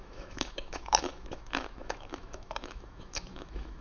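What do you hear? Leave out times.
Close-miked biting and chewing of chocolate-coated ice cream bars, the hard chocolate shell breaking in many small, sharp, irregular crunches.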